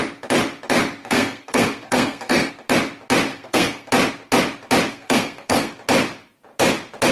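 A hammer tapping a PDR knockdown punch held against a car door's sheet metal, evenly paced at about two and a half taps a second with a short pause near the end: knocking down the high spots and ridges left around a repaired dent.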